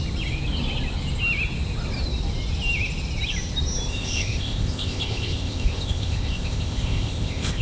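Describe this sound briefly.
Birds chirping and calling in short, quick notes over a low, steady rumble.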